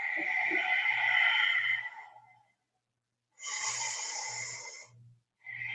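Slow, deep audible breaths by a person standing in a stretch with arms overhead: a long breath of about two seconds, a pause, a shorter breath, then another long one beginning near the end, with the pauses between them cut to dead silence.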